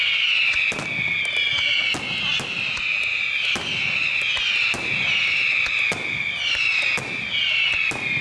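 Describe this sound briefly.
Aerial fireworks display.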